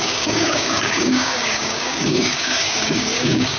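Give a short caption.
Freshly washed raw chicken pieces sizzling in hot oil and spice masala in a pot while being stirred with a metal spoon, with several short scrapes of the spoon against the pot.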